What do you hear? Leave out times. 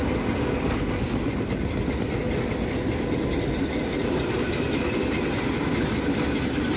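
Case IH combine harvester running steadily beside its draper header, a continuous mechanical rumble with a fine, fast rattle.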